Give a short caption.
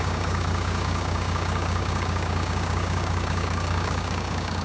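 Iseki 8020 tractor's diesel engine idling steadily with an even low hum.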